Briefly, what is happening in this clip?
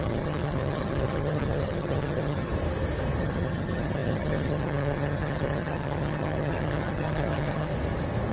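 Steady industrial machinery noise of a running textile finishing plant: an even rumble and hiss with a faint thin whine above it.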